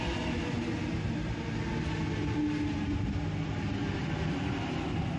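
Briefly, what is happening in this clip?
Sydney Trains double-deck electric train running past close by: a steady rumble of wheels on rail with a faint hum from the motors.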